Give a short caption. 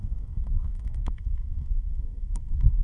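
Ear licking on a binaural microphone in the right ear only: wet tongue and mouth clicks and smacks at an irregular pace, over a steady low rumble.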